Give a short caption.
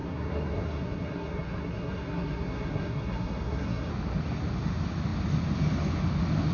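Diesel-hauled passenger train approaching slowly louder.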